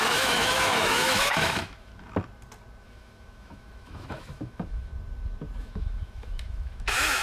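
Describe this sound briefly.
Greenworks Pro 80V battery chainsaw cutting through 2x6 lumber: the electric motor's whine, wavering in pitch.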